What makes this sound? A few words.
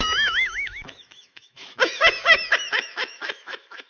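laughter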